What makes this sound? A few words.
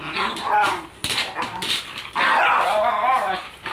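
dog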